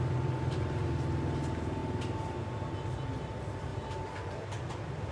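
Steady low background hum with a faint, constant high whine and a few light clicks.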